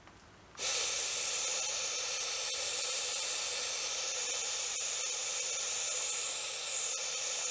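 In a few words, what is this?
spray can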